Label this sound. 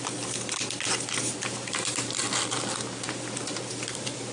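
foil packet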